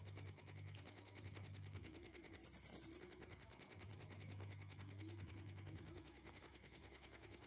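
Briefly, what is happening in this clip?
A cricket trilling.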